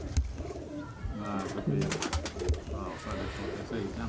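Domestic pigeons cooing, with a quick run of sharp clicks about two seconds in.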